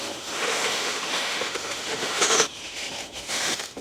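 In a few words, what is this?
welder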